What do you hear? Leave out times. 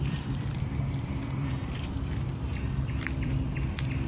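Outdoor ambience of insects droning steadily in a high, even tone, with scattered short bird chirps and a low steady rumble underneath.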